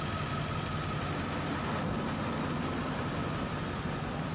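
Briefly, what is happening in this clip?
A motor vehicle engine running steadily at idle.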